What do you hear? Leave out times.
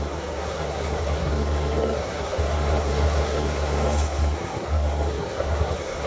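Passenger train heard from on board while running along the track: a steady rumble of wheels and running gear over a strong low hum that comes and goes.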